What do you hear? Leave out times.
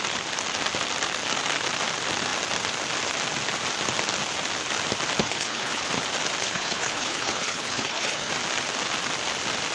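Heavy rain falling steadily on an umbrella overhead and on a swollen river, heard as one even hiss.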